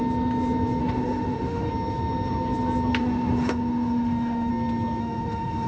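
Airbus A320neo cabin noise while taxiing: the engines' steady hum, a low tone and a higher whine over a broad rumble. Two faint clicks about three seconds in.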